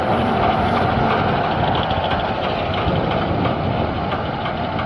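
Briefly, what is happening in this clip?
Tractor-drawn potato digger at work: the tractor's diesel engine running under load with the rattling clatter of the harvester's chain conveyor lifting soil and potatoes.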